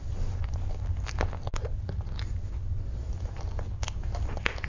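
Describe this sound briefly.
Close-miked eating of a soft cream mousse cake: irregular small mouth clicks and chewing sounds, with a metal spoon against its plastic box, over a steady low hum.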